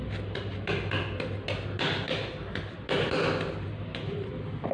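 Hands patting and rounding a ball of freshly kneaded bread dough in a plastic bowl: a quick, uneven run of sharp slapping taps over about three seconds, then two more taps near the end.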